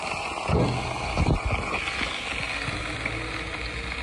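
Metal steamer insert knocking twice against its stockpot as it is lifted out of the steaming cooking liquid, over a steady hiss.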